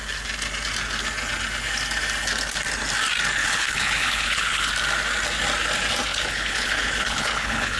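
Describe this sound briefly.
Motorized plastic toy car race track running: a small geared motor whirs and clicks steadily as it carries the toy cars around.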